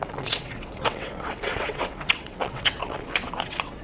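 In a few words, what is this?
chewing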